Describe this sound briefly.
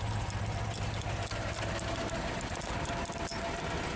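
Citroën 2CV's air-cooled flat-twin engine idling steadily, a low, even running note.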